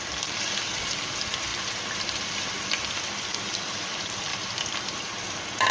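Sliced onions frying in hot oil in a pan, a steady sizzle with scattered small crackles, at the stage of being browned to light golden. A short, louder clink sounds near the end.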